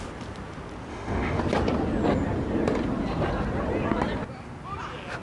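Outdoor ambience with faint distant voices and a few sharp knocks or pops: one about one and a half seconds in and two close together near the end.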